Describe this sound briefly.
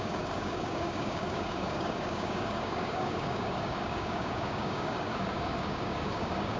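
A vehicle engine running steadily, a large motor such as a bus or truck, heard as a constant drone without a break.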